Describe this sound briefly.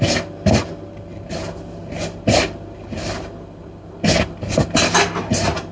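Fingertips rubbing butter into flour in a plastic mixing bowl.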